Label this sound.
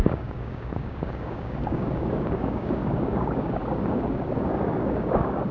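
shovel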